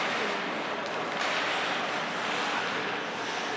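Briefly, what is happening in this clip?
Ice hockey game in play: skates scraping and carving the ice over a steady din, with scattered sharp clacks of sticks and puck.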